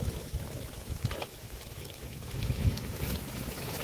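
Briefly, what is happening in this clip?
Mutton frying in a pot with its masala, a steady sizzle with a few sharp clicks scattered through it.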